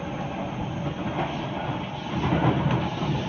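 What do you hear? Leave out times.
Metro train running along its track, heard from inside the carriage.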